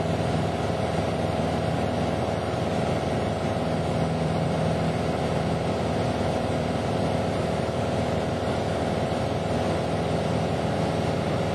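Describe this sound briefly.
Steady aircraft engine drone heard inside the cabin in cruise.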